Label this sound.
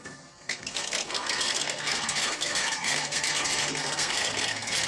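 rhythm sticks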